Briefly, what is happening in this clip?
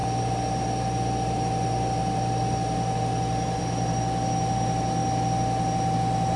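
CNC router running, its spindle spinning.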